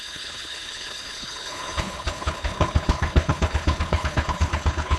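Miniature steam traction engine: steam hissing steadily, then about two seconds in the engine starts working and its exhaust beats evenly, about six chuffs a second, as it gets under way.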